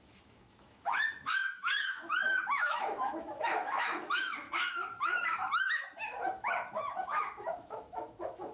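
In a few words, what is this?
dog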